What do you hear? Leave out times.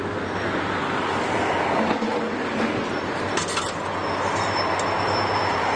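Tracked demolition excavator's diesel engine running steadily under load, with hydraulic noise as its sorting grapple swings and lifts a concrete slab.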